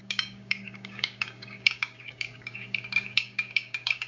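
A metal spoon stirring gelatin with boiling water in a glass. It clinks against the glass sides in a quick run of light taps, about four a second, while the gelatin dissolves.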